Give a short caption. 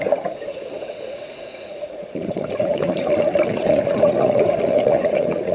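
Underwater scuba breathing through a demand regulator.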